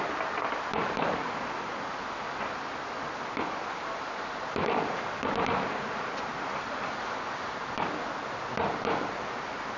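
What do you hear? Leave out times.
Aerial firework shells bursting: a steady run of sharp bangs at irregular intervals, some coming in quick clusters.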